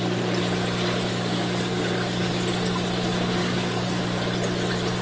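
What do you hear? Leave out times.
Steady water flow and pump noise from a running saltwater aquarium system: water pouring and trickling through the tank's plumbing, with a constant low hum.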